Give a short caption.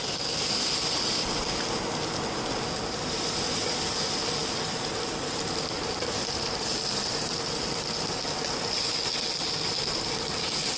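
Vegetable slices sizzling in hot olive oil in a non-stick frying pan, a steady hiss that swells and eases, with a few light clicks of metal tongs against the pan.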